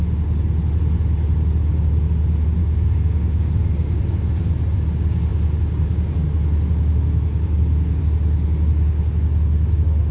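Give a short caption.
Steady low rumble of a standing diesel passenger train's engines idling at the platform, even and unchanging throughout.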